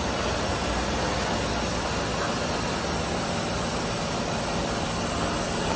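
Sydney Trains electric train running at the station: a steady rumble with a low hum that eases off about two and a half seconds in.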